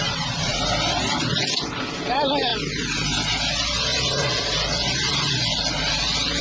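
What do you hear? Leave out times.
Diesel engine of a Case backhoe loader, bogged down in wet sand, running steadily, with people's voices talking over it.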